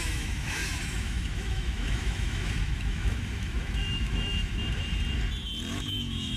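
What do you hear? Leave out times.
A pack of motorcycles rumbling along at low speed, close together.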